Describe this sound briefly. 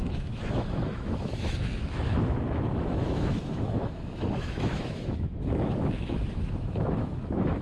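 Wind buffeting a skier's camera microphone at racing speed, with skis carving and scraping on packed snow through a series of turns.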